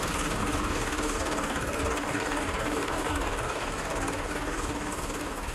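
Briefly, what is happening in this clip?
Farmtrac Powermaxx tractor's diesel engine running steadily under load as it pulls a ridger through the soil.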